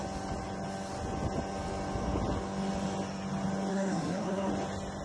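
Small boat's outboard motor running steadily at speed, holding a constant pitch, with water rushing along the inflatable hull and wind buffeting the microphone.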